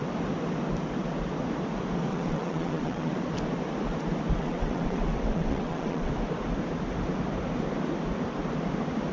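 Shallow creek water rushing steadily over riffles and rocks.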